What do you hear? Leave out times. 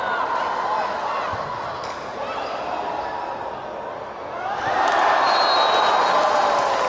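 Volleyball arena crowd noise with voices and shouts during a long rally.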